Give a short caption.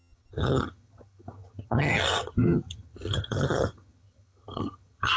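Noisy sips and swallows of a drink from a glass mug and a ceramic cup, in a string of short separate bursts.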